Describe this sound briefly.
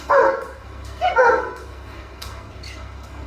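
A dog barking excitedly in a string of short, pitched barks.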